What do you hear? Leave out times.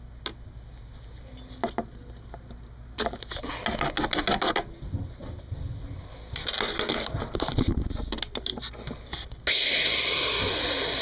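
Bursts of handling noise: clicks, rustling and scraping as small objects are moved about by hand, with quiet gaps between.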